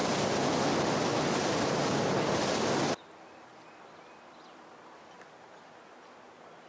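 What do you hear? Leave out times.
A small aluminium boat running at speed on its 50 hp Yamaha outboard: a steady, dense rush of wind and water noise.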